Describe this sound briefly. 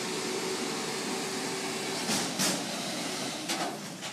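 Front-loader garbage truck's diesel engine revving to drive the hydraulic lift arms as they raise a steel dumpster over the cab and tip it, with loud metal bangs and clanks from the container as it empties into the hopper.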